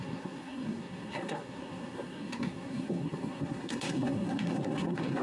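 Boat engine running with a steady low hum under wind and water noise, and a scatter of sharp knocks and clatters, the loudest a little before the end.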